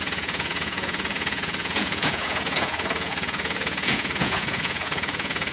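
Oil palm fruit bunches being speared with a pole and heaved into a small truck's steel bed: several knocks and thumps over a steady low rumble.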